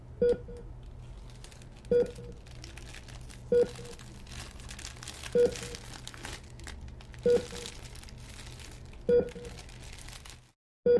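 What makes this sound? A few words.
patient monitor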